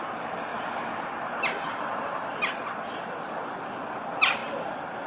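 A bird gives three short calls, each sliding steeply down in pitch, about one, then two seconds apart, over steady street noise.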